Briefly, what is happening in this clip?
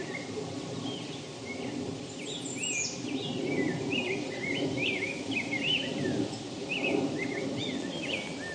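Male rose-breasted grosbeak singing, a continuous run of short rising and falling whistled phrases.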